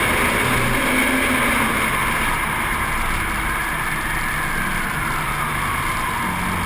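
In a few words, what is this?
car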